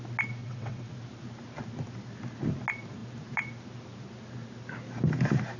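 Honeywell alarm-system touchscreen keypad giving a short beep at each button press as the code to clear a carbon monoxide alarm is entered. There are four beeps, irregularly spaced, and a faint rustle just before the last.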